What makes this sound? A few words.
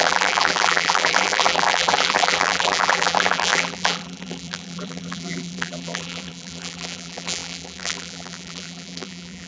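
applause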